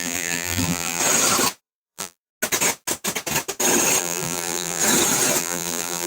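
Water pouring from a concrete outlet and splashing into a canal, a steady rushing noise. The sound drops out completely several times between about one and a half and three and a half seconds in.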